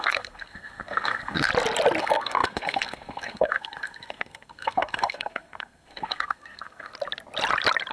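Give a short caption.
Seawater splashing and sloshing against an action camera at the water's surface, in loud, irregular bursts.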